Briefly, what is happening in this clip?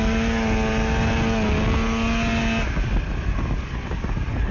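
Snowmobile engine running at a steady high speed under way.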